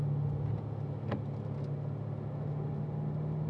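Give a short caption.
Corvette Grand Sport's 6.2-litre V8 in third gear at low to mid revs, heard from inside the car. The engine note climbs as the car accelerates, drops as it slows, holds steady.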